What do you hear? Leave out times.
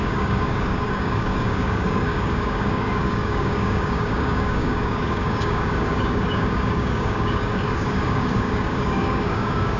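Cabin noise inside an Airbus A220 taxiing slowly on the ground: a steady low rumble with its Pratt & Whitney PW1500G geared turbofans at idle and a steady mid-pitched hum.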